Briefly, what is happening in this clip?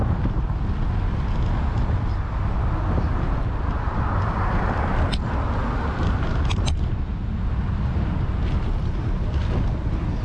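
Wind rumbling on the microphone of a moving camera.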